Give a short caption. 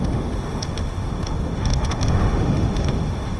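Mountain bike riding fast down a dirt singletrack, heard from a camera on the rider: a steady low rumble of tyres and wind on the microphone, with the bike rattling over bumps.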